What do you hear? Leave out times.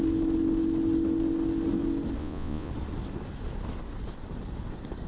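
Mondial RX3i Evo single-cylinder motorcycle engine running at a steady cruising speed, with heavy wind and road noise from riding at speed.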